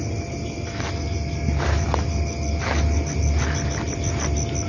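Night insects chirping in a rapid high pulsing rhythm over a low rumble, with a few rustling footsteps through undergrowth and a sharp snap about two seconds in.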